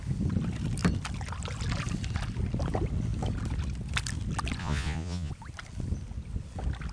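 A small paddled boat on still water: a steady low rumble of wind on the microphone with scattered sharp knocks and splashy clicks from the paddle and hull. The rumble eases off near the end.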